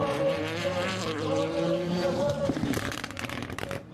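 Corvette drift car's V8 held at high revs while sliding sideways and spinning its rear tyres, the pitch wavering as the throttle is worked. Near the end a quick run of sharp crackles cuts through as the revs drop.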